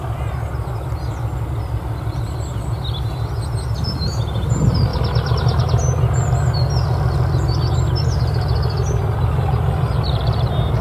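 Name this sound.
diesel locomotive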